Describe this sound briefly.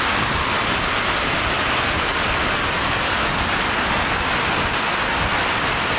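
Heavy rain pelting a Coleman nylon tent, heard from inside as a loud, steady hiss.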